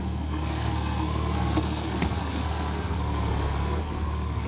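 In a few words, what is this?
tractor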